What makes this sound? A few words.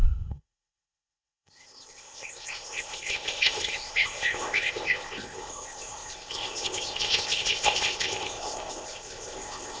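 birds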